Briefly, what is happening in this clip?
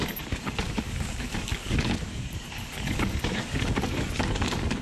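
Mountain bike ridden fast down a dirt forest trail: wind rushing over the microphone, tyres on loose dirt, and the bike rattling and knocking over bumps.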